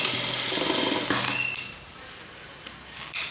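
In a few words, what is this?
sewing machine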